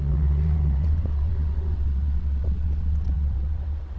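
A 2015 Hyundai Genesis 5.0's V8 engine idling, heard at the rear of the car by the exhaust, with a steady deep note.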